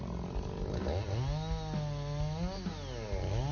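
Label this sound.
chainsaw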